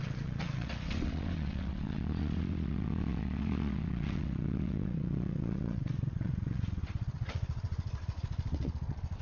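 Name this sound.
motorcycle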